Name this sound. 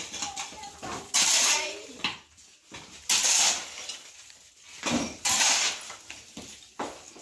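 digging tool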